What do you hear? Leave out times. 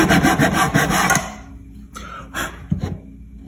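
Fret saw cutting fret slots across a ukulele fretboard held in a slotting jig.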